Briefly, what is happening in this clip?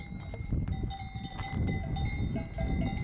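Bells on Camargue cattle ringing and clanking steadily as the herd walks, over a low rumble.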